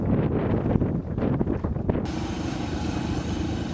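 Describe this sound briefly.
A small boat's engine running steadily, heard from aboard, as a continuous drone. The sound changes abruptly a few times as the footage cuts.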